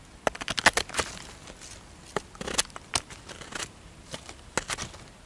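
Dry forest litter and twigs crackling and rustling at close range, with a quick run of sharp snaps about half a second in and scattered single cracks after.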